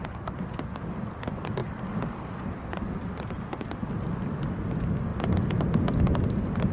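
Outdoor thunderstorm ambience: a steady hiss scattered with sharp ticks, and a low rumble that swells over the last couple of seconds.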